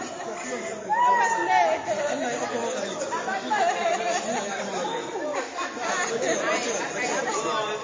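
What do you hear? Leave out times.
Several people talking over one another.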